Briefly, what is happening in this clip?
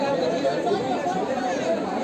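Crowd chatter: many people talking over one another close by, with no single voice standing out.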